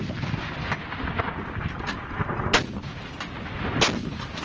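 Towed howitzers of a battery firing: three sharp blasts, the loudest right at the start, the next about two and a half seconds later, and the third about four seconds in.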